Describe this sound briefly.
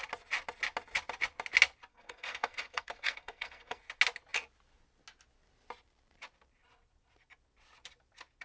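Felt-tip marker scratching in a run of short strokes on the covered balsa tail of a model plane, with light handling clicks.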